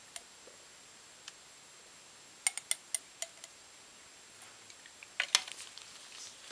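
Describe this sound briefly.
Light clicks and clinks of glass test tubes and a small glass vial being handled on a table. A single click comes now and then.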